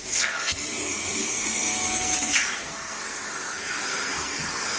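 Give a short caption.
Eureka Mighty Mite canister vacuum running with a steady motor whine. Its pitch wavers briefly a couple of times as a hand covers and uncovers the wand opening.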